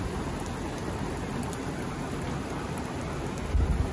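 Steady rain shower falling on the street, lawn and roof: an even hiss of rain. About three and a half seconds in there is a brief low thump.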